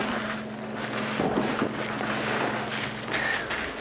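Steady low machine hum under an even rushing noise.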